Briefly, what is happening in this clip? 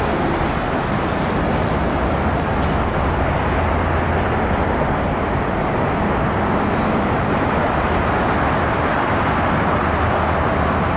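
Steady outdoor engine noise, a continuous rushing hum.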